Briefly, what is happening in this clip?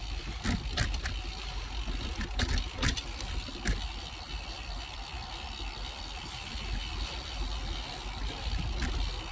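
Cervelo Aspero gravel bike on 47 mm tyres rolling fast down a dirt singletrack: a steady tyre rumble and wind buffeting on the handlebar-mounted microphone, with scattered sharp knocks and rattles as the bike hits roots and rocks.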